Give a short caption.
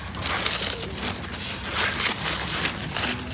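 Pumpkin plant leaves rustling and crinkling faintly as a hand pushes through them, with irregular small crackles.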